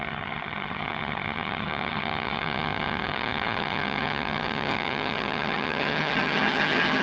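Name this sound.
electric train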